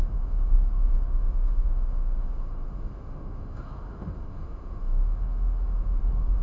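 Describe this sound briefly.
Car driving slowly, heard from inside the cabin: a steady low rumble of the road and engine.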